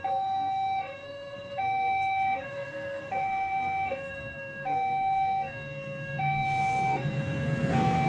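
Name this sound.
level crossing alarm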